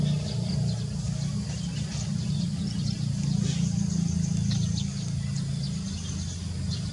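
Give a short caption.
Outdoor ambience.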